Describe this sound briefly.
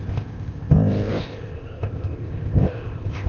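Enduro dirt bike engines idling.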